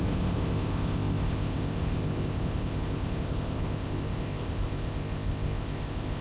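Steady engine drone and road noise inside the cab of a moving truck, an even low hum under a constant rush.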